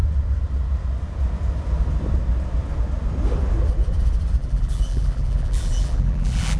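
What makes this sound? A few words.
freight train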